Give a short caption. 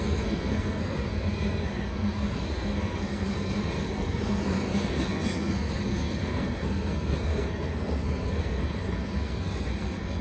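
Aggregate gondola cars of a freight rock train rolling past: a steady low rumble of steel wheels on rail, with faint high wheel squeals now and then.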